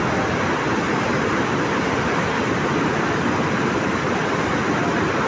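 Bharachukki Falls in heavy flow: a steady, unbroken rush of water pouring over the rocks.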